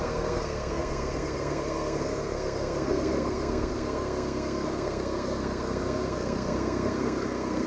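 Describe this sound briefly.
Aprilia RX125 motorcycle engine running while riding, its revs rising and falling.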